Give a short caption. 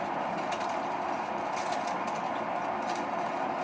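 Electric potter's wheel running steadily at speed: a constant motor hum with a faint steady tone, and light scattered clicks.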